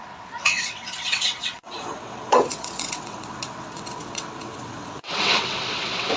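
A metal spoon scraping and clinking against a ceramic mug as powder is stirred in. A single sharp knock follows about two and a half seconds in, then a steady low hum, and near the end a short spell of even hiss.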